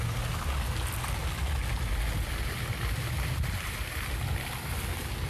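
Wind buffeting the microphone as an uneven low rumble, over a faint steady hiss, with one brief thump just before three and a half seconds in.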